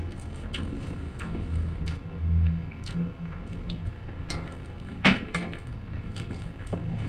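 Wet mouth sounds of a person chewing buckwheat with ketchup: a scatter of small smacks and clicks, with one louder smack about five seconds in, over a low steady hum that fades about two and a half seconds in.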